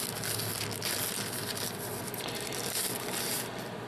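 Thin clear plastic bag crinkling and crackling continuously as a power bank is worked out of it by hand.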